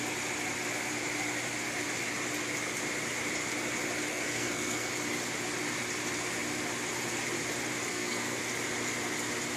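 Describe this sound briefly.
Aquarium filtration running: a steady rush of moving water with the even hum of pumps.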